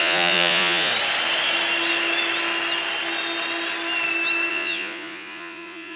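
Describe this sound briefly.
A large congregation cheering and shouting, with high-pitched held cries rising and falling above the crowd noise and a steady low note sustained underneath.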